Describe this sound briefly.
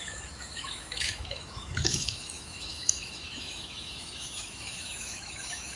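Steady hiss of falling water from a fountain jet splashing into its pond, with rain falling.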